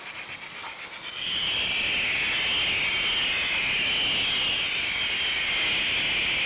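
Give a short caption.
Märklin H0 model train running along the track, heard from a camera riding on a flat car: a steady, high-pitched rolling and rattling noise of wheels and running gear.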